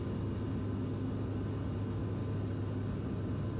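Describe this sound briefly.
Steady cabin drone of a CRJ-700 in flight, heard from a window seat near its rear-mounted GE CF34 turbofans: a deep hum with several faint, steady whining tones above it.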